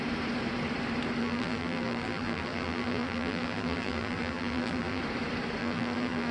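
Steady machine hum over an even hiss, like a fan or air conditioner running, unchanging throughout.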